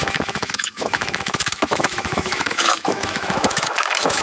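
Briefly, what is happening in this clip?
Footsteps on gravel mixed with the clinking and rattling of metal diving regulator fittings and hoses being carried and handled, as a run of irregular clicks and knocks.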